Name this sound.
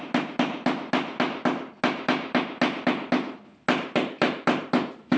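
hammer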